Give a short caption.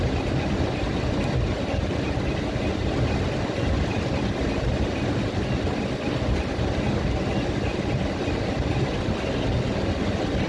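Heavy rain pelting the roof and windshield of a car, heard from inside the cabin as a steady dense patter, with the engine idling underneath.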